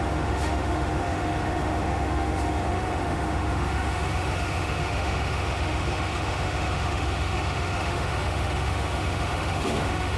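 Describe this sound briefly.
Truck diesel engine running steadily to drive the hydraulic knuckle-boom crane as it lifts a combine harvester header.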